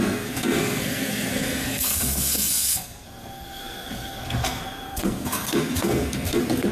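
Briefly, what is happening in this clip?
CRT-50 rotary-type rubber parts trimming machine cycling.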